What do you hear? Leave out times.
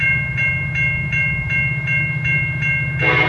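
Diesel train approaching a grade crossing: a steady low locomotive rumble.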